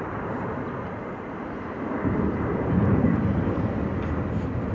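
Jet engines of a twin-engine widebody airliner climbing out after takeoff: a steady noise that swells into a deeper, louder rumble about two seconds in.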